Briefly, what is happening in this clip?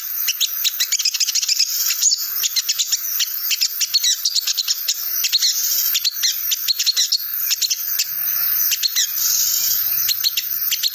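Olive-backed sunbird (sogon) giving its rapid, continuous twittering "ngriwik" chatter, a tangled run of quick high chirps, used as a lure call to make other sunbirds answer.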